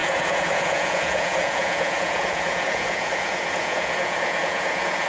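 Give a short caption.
LBSC 'Vera' live-steam model tank locomotive running on a stand with its wheels turning free, steam exhausting from the chimney in a loud, steady hiss.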